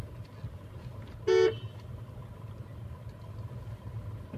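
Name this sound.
car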